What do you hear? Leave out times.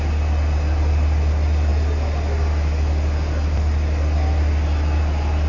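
A running ABC three-layer 1600 mm plastic film machine: a steady mechanical drone with a strong low hum under an even wash of factory noise.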